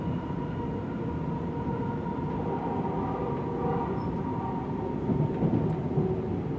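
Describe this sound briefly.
Light rail car running along the track, heard from inside the car.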